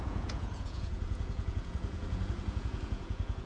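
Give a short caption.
Honda Super Cub C125's 125 cc single-cylinder four-stroke engine and exhaust running while riding, with wind and road noise.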